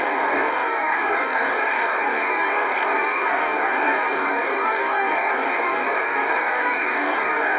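STANAG military digital-mode data signal received on shortwave and played through a communications receiver's speaker: a steady, dense buzzing warble of many tones packed across the voice band, unbroken throughout.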